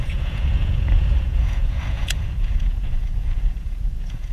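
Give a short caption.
Wind buffeting the microphone in a low, uneven rumble over choppy water slapping at a small boat.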